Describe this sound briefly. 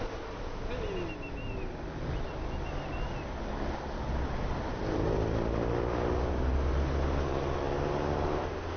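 Wind rushing hard over the microphone on the roof of a moving bus, over the low rumble of the bus's engine and road noise.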